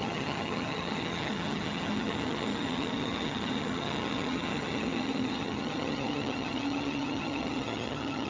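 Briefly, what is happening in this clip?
A ScotRail electric multiple unit train running past along the platform, with a steady rumble of wheels on rail.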